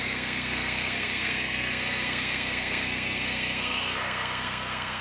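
Generator engine running at a steady speed, a constant low hum.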